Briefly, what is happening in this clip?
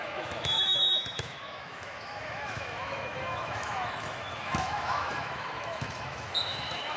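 Sounds of a volleyball rally in a large gym: many overlapping voices of players and spectators calling out, with short high squeaks of sneakers on the court floor several times and sharp knocks of the ball being played.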